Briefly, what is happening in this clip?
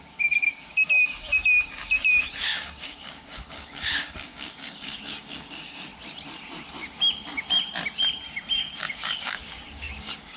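Goslings peeping.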